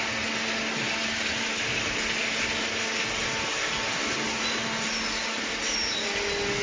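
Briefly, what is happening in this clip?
Steady mechanical hum and hiss of a hydraulic cardboard baler running, its motor and pump holding one even tone.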